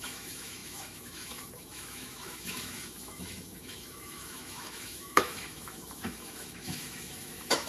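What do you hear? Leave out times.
Kitchen tap water running into a sink, a steady hiss, with a few sharp clinks of metal utensils and dishes scattered through.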